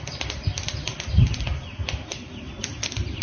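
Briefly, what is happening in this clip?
Wood campfire crackling, with frequent sharp snaps and pops over a soft hiss of burning.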